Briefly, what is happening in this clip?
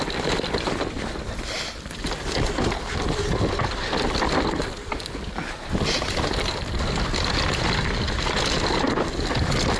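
Wind rushing over the camera's microphone while a mountain bike is ridden fast along a dry dirt trail, with frequent knocks and rattles from the bike going over bumps.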